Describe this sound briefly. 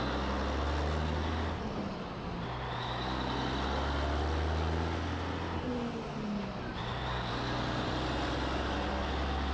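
Cabover Peterbilt 362 semi's diesel engine pulling away and working up through the gears: the engine note climbs, breaks off at each shift and climbs again several times. A high whine rides over it and drops out at each shift.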